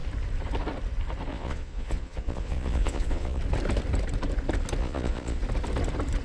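Mountain bike descending a dry dirt trail at speed: tyres rolling over the dirt, with the bike rattling and clicking over bumps on top of a steady low rumble.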